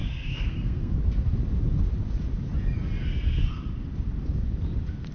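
A continuous low rumble, with faint, wavering high cries about half a second in and again about three and a half seconds in.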